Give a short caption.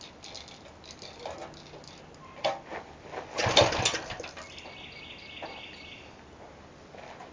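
Rebuilt Briggs & Stratton 5 hp engine being worked on by hand.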